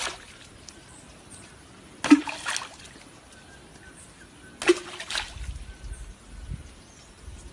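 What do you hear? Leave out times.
Long wooden fishing pole slapped down onto the river surface.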